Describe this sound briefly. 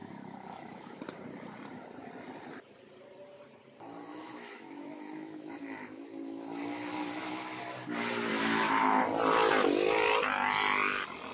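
Trail motorcycles riding past on a narrow lane.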